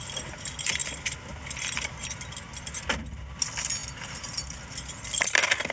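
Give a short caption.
Keys jangling and clinking as a person gets into a car's driver seat, over a low steady hum.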